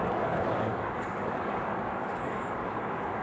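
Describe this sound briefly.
Skateboard wheels rolling steadily over a smooth skatepark surface, an even rolling noise with no pauses or impacts.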